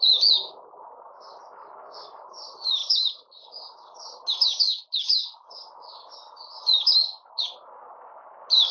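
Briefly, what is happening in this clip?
Caged white-eye chirping.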